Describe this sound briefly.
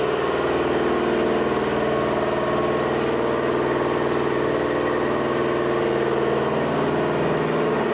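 Munitions lift truck's engine idling steadily.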